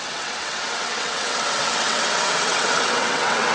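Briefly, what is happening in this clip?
A car driving past.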